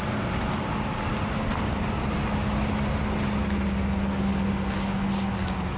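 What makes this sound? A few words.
engine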